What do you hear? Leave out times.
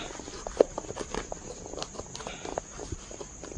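Crickets trilling steadily in the background, with scattered soft clicks and rustles of handling and movement close to the phone.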